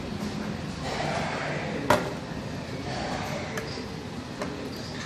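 Screwdriver and wire handling at the screw terminals of push-button switches: one sharp click a little before halfway, then a few fainter ticks, over a steady background hiss.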